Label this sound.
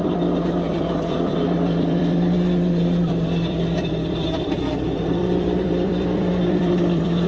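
motor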